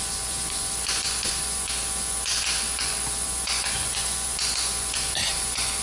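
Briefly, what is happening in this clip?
Chalk tapping and scratching on a chalkboard as figures are written.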